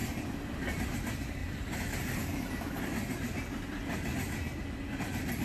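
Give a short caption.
Coal train of steel hopper cars passing at speed: a steady, loud rumble of wheels on rail with an even rhythm of clicks as the wheels run over the rail joints.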